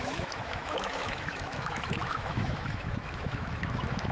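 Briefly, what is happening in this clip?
River water rushing and splashing around inflatable rafts as they are paddled.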